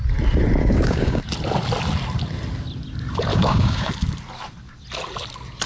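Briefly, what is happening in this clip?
Wind rumbling and handling noise on the microphone.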